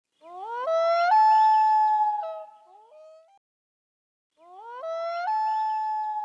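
Common loon wailing twice: each call rises, jumps up to a higher note held for about a second, then drops back down.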